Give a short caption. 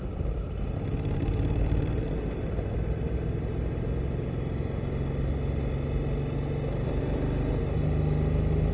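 Honda Integra NC750D's parallel-twin engine running under way, close to the microphone.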